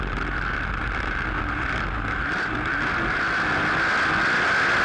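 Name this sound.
race car engine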